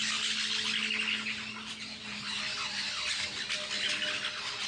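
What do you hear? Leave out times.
A flock of small green parakeets squawking and chattering while they feed, the din swelling and easing in waves. A steady low hum runs underneath.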